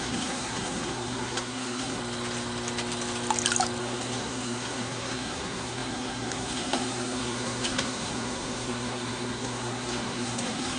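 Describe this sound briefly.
Skutt Prodigy electric potter's wheel humming steadily, with the wet, watery sounds of a sponge and fingers sliding on spinning porcelain clay as the wall is thrown.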